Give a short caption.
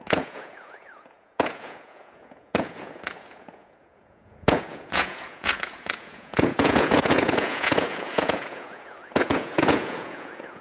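Aerial fireworks bursting in quick succession.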